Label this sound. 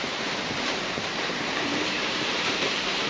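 background noise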